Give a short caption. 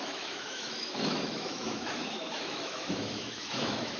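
Several electric short course RC trucks racing: the motors whine up and down as the cars accelerate and brake, with tyre noise on a concrete floor.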